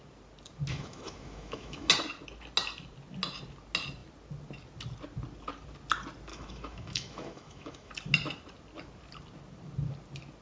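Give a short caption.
Metal spoon clinking and scraping against a ceramic bowl of curry, in many short sharp clicks, with close-up chewing between spoonfuls.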